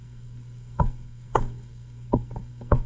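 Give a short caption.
Stylus tapping and clicking on a tablet screen during handwriting.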